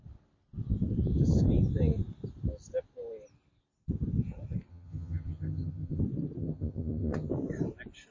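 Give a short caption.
Wind buffeting the microphone in gusts, with several sharp clicks of an iron club striking golf balls.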